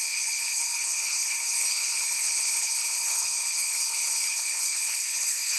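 Compressed air hissing out of a resin-casting pressure pot through its opened release valves as the pot is depressurized: a loud, steady, noisy hiss with a whistling edge.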